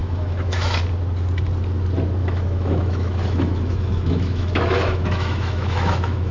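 A steady low engine drone, with no change in pitch, and short rustling scuffs about half a second in and again about four and a half seconds in.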